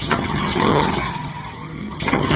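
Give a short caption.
Two Beyblade Burst tops, World Spriggan and Brave Valkyrie, spinning in a plastic stadium: a steady whirring scrape, with sharp clacks as they hit each other.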